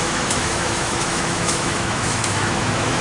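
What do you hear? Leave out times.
Steady road-traffic noise with a motor vehicle engine running close by.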